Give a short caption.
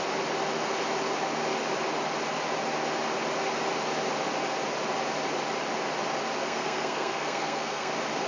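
Steady drone of a light piston airplane's engine and propeller, heard inside the cockpit in level flight: a few constant humming tones over a wash of rushing air.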